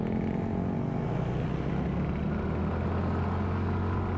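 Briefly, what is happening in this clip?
Motorcycle engine running under way, heard from the rider's own bike, its pitch rising and falling as it speeds up and settles to a steady cruise.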